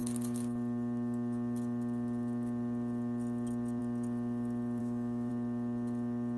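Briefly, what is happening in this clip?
Modified microwave oven transformer humming steadily at mains frequency while a thin steel wire shorted across its low-voltage, high-current secondary heats red hot. A few faint crackles sound over the hum.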